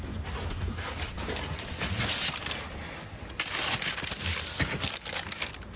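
Clear plastic bags of clothing crinkling and rustling in irregular bursts as they are handled and pulled out of cardboard storage boxes.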